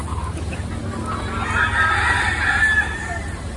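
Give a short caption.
A flock of free-ranging chickens clucking and calling.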